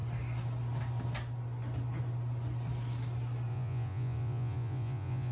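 Bathroom ceiling exhaust fan running with a steady low hum. A few light clicks and knocks come from handling the fan-light fixture's cover and bulb, the clearest about a second in.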